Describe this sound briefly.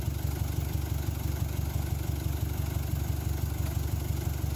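Truck engine idling steadily beside the loading, with a couple of sharp knocks as heavy oil palm fruit bunches are thrown up onto the truck bed.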